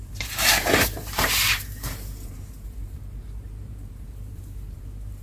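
Glossy magazine pages being turned by hand: two papery swishes, about a second and one and a half seconds in, with a smaller rustle just after.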